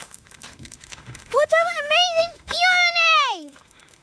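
A plastic spork dragged on a string over rough pavement, scraping and crackling for about a second and a half, followed by a very high-pitched voice speaking two short phrases.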